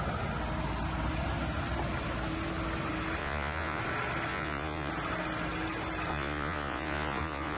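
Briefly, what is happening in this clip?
4×4 jeep engine running as the jeep drives up a rough gravel mountain track, heard from inside the cab, with a steady low rumble and road noise from the stony surface.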